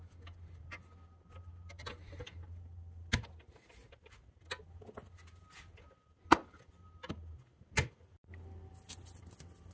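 Small clicks and taps of metal hubcaps being pressed onto the wheels of a 1962 Tonka pickup toy, with three sharper snaps as they seat, over a faint low hum. Near the end, a soft rustle of tape being handled.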